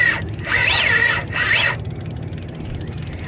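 Trolling reel's drag buzzing as a hooked fish pulls line off in three short runs, the whine rising and falling in pitch with each run.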